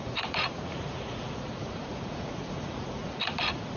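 Two quick clusters of sharp clicks, three in each: one about half a second in and another near the end, over a faint steady hiss.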